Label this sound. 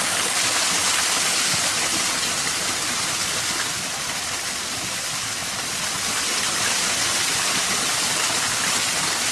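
waterfall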